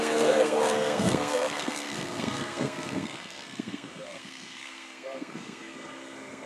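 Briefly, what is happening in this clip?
Radio-controlled P-51 Mustang model's OS 95 engine running in flight, its pitch bending up and down as the plane passes.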